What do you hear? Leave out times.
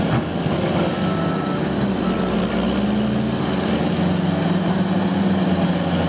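Heavy diesel engines of a Caterpillar D6R bulldozer stuck in mud and an excavator working beside it, running steadily and revving up and down several times under load.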